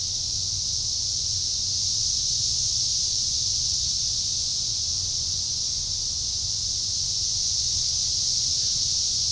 Soundscapes > Nature
Mid-afternoon Cicadas, Bernheim Forest, Shepherdsville, Kentucky.